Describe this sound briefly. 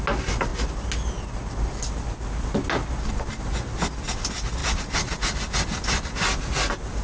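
Small brass hand plane worked in short strokes along a pine board, the blade scraping and shaving the wood, with a sharp knock now and then.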